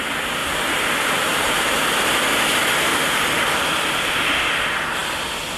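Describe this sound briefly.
Steam locomotive letting off steam.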